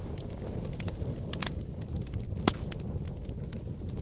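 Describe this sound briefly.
Paper and wood burning in a metal brazier, crackling with many sharp pops over a low steady rumble.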